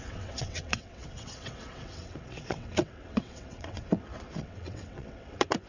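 Plastic parts being handled and fitted by hand: scattered light clicks and knocks, a dozen or so spread irregularly.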